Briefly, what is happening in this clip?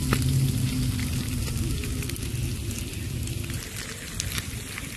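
Whole fish grilling over charcoal embers, sizzling steadily with many fine crackles.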